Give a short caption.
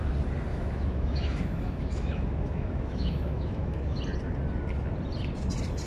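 Small birds chirping: many short, high notes repeated irregularly over a steady low outdoor rumble.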